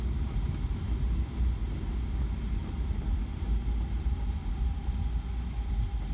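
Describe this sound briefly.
Steady low rumble inside the cabin of a Boeing 757-200 rolling along the runway after landing: the engines running and the wheels on the pavement, with a few faint steady engine tones above the rumble.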